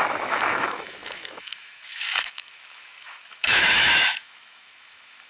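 Onboard-camera audio of a small RC plane: rushing air and motor noise as it flies low, dropping away about one and a half seconds in as the plane comes down in the grass. About three and a half seconds in, a loud half-second rush of noise, then only a faint hiss with a thin steady high whine.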